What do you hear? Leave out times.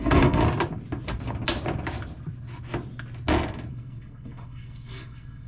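Galvanized sheet-metal vent pipe pieces being handled and fitted together.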